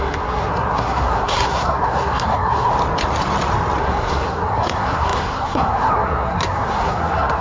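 Pruning secateurs cutting pumpkin stalks, with handling among the dry vines: a scatter of short sharp clicks over steady outdoor background noise.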